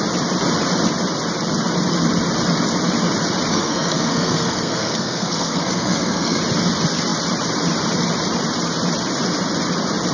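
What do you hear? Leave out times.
Steady rain, a dense continuous hiss with no letting up.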